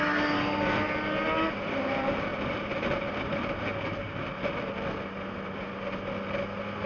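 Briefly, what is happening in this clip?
2014 Yamaha MT-09's inline-three engine running steadily under way, under wind and road noise.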